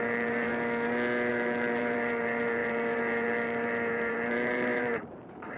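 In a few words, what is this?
RC plane motor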